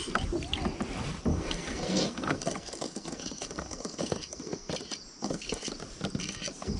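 Scattered light taps and knocks of handling on a plastic sit-on-top kayak, over faint background noise.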